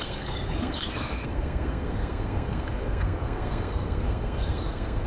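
Spring woodland ambience: small songbirds calling in short chirps and a thin high trill, over a steady low rumble of wind. A few faint clicks and rustles come from camera gear being handled.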